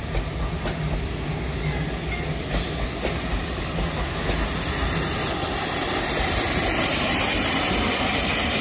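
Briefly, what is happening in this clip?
Steam locomotive running.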